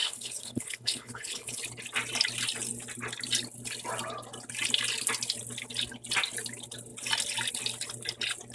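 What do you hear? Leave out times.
Whirlpool Vantage top-load washer filling: several streams of water pour from under the tub rim and splash onto a large load of wet towels.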